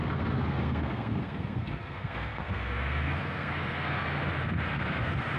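LiuGong crawler bulldozer's diesel engine running steadily, with irregular clanking from the machine as it works.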